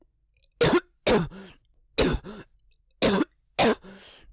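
A person coughing: a run of about six short, loud coughs, some coming in pairs, from someone with a cold.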